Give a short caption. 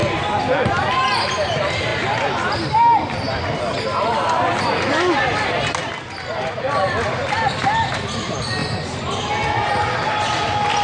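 Basketball being bounced during play on a hardwood gym court, among voices calling out and the busy noise of players moving, all echoing in a large gym.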